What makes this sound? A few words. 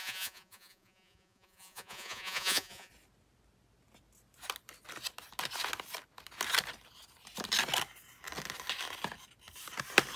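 paper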